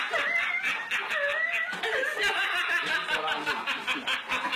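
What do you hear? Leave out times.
A man's vocal imitation of a dog yelping in pain after being splashed with hot water.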